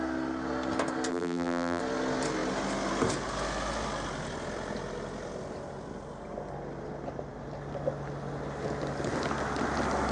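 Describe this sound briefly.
Road vehicles driving over a level crossing as it reopens.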